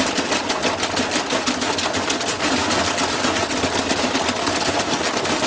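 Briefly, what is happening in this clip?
Washing machine running itself to destruction: rapid, continuous hammering and rattling over the motor's running sound, the machine shaking violently.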